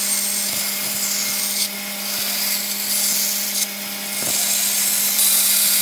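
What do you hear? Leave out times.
Bandsaw running with a steady motor hum while its blade cuts a small wooden block into thin slices.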